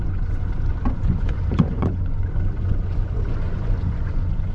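Boat engine running with a steady low drone, heard on board, with a few light knocks over it.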